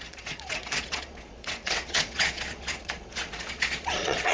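Quick, irregular ticking and scuffling of a small dog and a child scrambling across the floor in a play chase, with a louder scuffle near the end.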